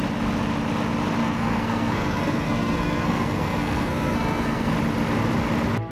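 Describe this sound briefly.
Paramotor engine running steadily in flight.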